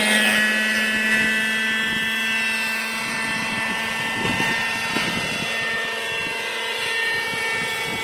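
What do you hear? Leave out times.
Hirobo radio-controlled helicopter running with a steady, loud whine, its rotor spinning at speed.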